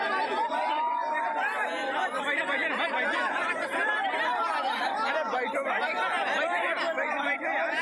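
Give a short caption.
A packed crowd of young men, many voices talking and calling out over one another at close range, a loud, unbroken jumble of chatter.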